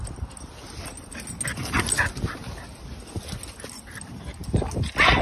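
Dogs playing chase, making short vocal sounds now and then, with the loudest near the end.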